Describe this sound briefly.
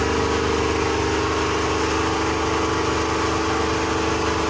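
Air compressor starting suddenly and running steadily, a motor hum with a hiss of air over it, supplying a gravity-feed spray gun that is painting a brake caliper.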